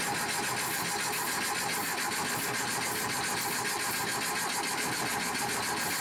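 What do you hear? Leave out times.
1973 Porsche 914's air-cooled flat-four engine being cranked over steadily by its starter, an even rhythmic churning that never catches. It will not fire even with starting fluid sprayed into the throttle body, a sign the engine is not getting a usable spark.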